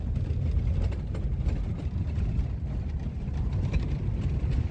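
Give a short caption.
Safari vehicle driving on a dirt track, heard from inside the cabin: a steady, loud low engine and road rumble with scattered knocks and rattles from the body.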